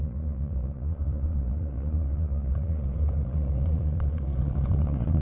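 A motor vehicle's engine running with a low rumble that grows louder near the end, with a few faint clicks.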